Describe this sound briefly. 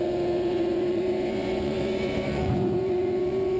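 Yamaha FZR400RR's 400 cc inline-four racing engine held at high revs, heard from the bike itself. Its pitch dips and climbs again several times through the stretch, with wind rush underneath.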